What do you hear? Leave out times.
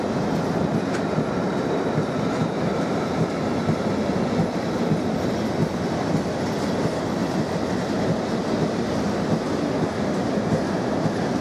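Freight train of container and swap-body wagons, hauled by an electric locomotive, passing close by at speed: a steady, loud rolling noise of wheels on rails.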